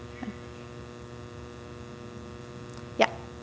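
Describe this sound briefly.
Steady electrical mains hum.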